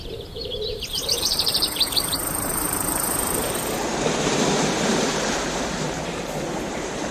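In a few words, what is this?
sea waves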